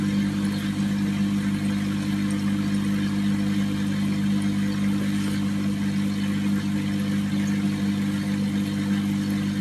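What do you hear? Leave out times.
Steady electric hum of aquarium pump equipment running.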